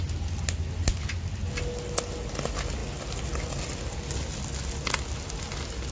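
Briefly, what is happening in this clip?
Charcoal fire crackling and popping in scattered sharp snaps under mackerel grilling on a wire grate, as fat dripping from the fish onto the coals makes the fire flare up.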